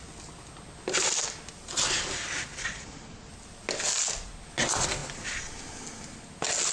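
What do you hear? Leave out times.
Soil being scooped from a bucket and poured into containers made from 2-liter plastic soda bottles: a series of short, irregular scrapes and rustling pours, some with a sharp click.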